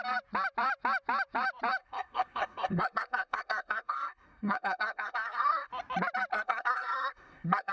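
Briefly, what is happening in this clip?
Several hand-blown goose calls imitating lesser Canada geese, loud and close, sounding rapid, overlapping strings of short honks and clucks, with a few brief pauses.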